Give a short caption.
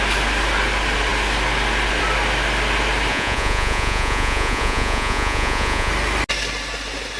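A running electric appliance gives a steady hiss over a constant low hum.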